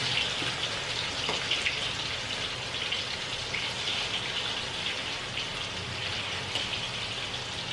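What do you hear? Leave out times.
Chicken pieces deep-frying in hot oil in a wok: a steady, dense sizzle with fine crackling.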